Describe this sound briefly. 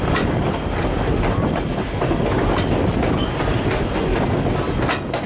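1910-built former Canadian National 2-6-0 steam locomotive No. 89 running with its train, with the wheels clicking over the rail joints in a steady rhythm.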